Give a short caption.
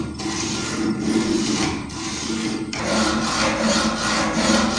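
A hand file rasping back and forth along the edges of a clamped stack of handle pieces in steady, repeated strokes, shaping them to one profile.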